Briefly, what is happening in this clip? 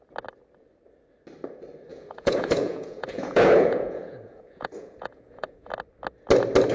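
Airsoft pistol shots in a bare concrete building: scattered sharp cracks.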